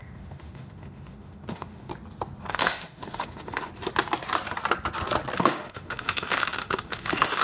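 Cardboard box being opened and the bottle opener's clear plastic packaging handled: a dense run of crinkling and small clicks, starting about three seconds in.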